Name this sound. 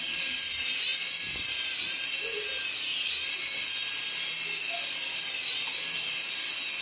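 toy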